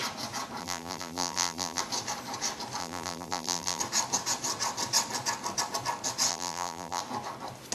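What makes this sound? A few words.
lottery ticket scratching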